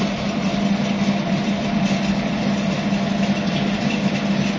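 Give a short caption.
A steady low mechanical hum, like a motor or machine running, with a few sharp clicks scattered through it.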